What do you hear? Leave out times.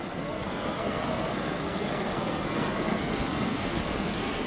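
Sea surf breaking on a beach.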